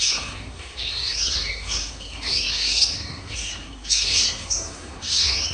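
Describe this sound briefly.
Red siskin singing: a long, almost unbroken run of fast twittering, chattering phrases with brief pauses between them.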